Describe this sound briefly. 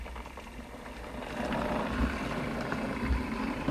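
OO-gauge model goods train, a Bachmann GWR pannier tank with its wagons, rolling along the track with a rattle of small clicks from the wheels.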